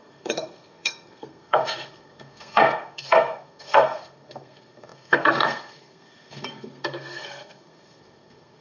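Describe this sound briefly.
Chef's knife chopping apple into cubes on a wooden cutting board.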